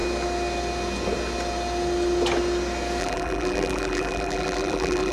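Okamoto ACC-1632DX hydraulic surface grinder running: a steady machine hum with a mid-pitched tone, with a couple of faint clicks about one and two seconds in.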